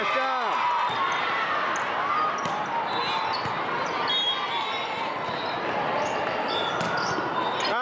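Din of a busy multi-court volleyball hall: many voices at once, with sneakers squeaking on the court floor and balls being hit.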